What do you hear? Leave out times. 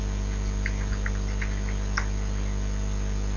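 Steady electrical mains hum from the recording setup.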